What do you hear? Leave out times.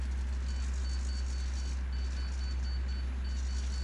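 A steady low hum throughout, with short, repeated bursts of high electric whirring from the self-balancing robot's servo motors as it rises from rest into its upright balancing pose and moves its arms.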